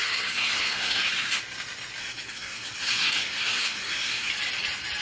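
A small geared mechanism whirring and clicking, with a sharp click about a second in and a second swell of whirring about two and a half seconds in.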